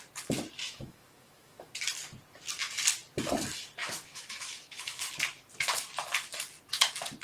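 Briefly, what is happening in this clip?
Kittens playing, making irregular scratching and rustling noises with a couple of soft thumps.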